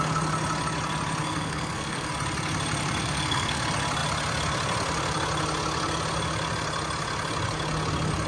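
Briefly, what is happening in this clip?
A Ram 5500's Cummins 6.7-litre turbo-diesel inline-six idling steadily with an even low pulse.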